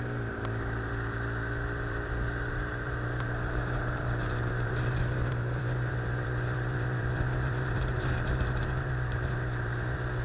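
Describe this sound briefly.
Outboard motor running steadily, driving an inflatable boat upriver.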